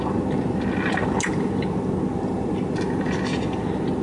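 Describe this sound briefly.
Lemonade being sipped quietly through a straw from a foam cup, over a steady low hum, with two brief clicks.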